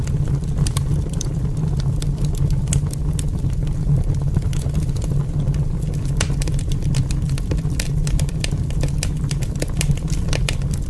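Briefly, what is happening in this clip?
Open fire burning: frequent sharp crackles and pops over a steady low rumble, with two louder pops in quick succession late on.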